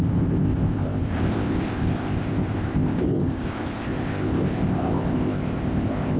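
Low, steady rumble of a ro-ro ferry's propellers churning up the harbour water as it moves off from the quay. A rushing wash of turbulent water joins in about a second in.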